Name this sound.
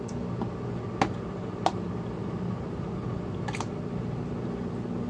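ladle and pot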